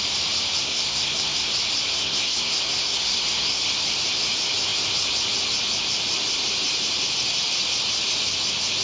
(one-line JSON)
{"title": "Kameyacho (Kojinguchidori), Kamigyo Ward, Kyoto, Kyoto Prefecture, Japan - Cicadas at Kamogawa Park", "date": "2013-08-15 10:02:00", "description": "Cicadas at Kamogawa Park (鴨川公園) in Kyoto, Japan, on a hot August morning. Traffic noise was less than normal, but still pretty loud. Recorded with an Olympus LS-10 recorder (built-in mics).", "latitude": "35.02", "longitude": "135.77", "altitude": "50", "timezone": "Asia/Tokyo"}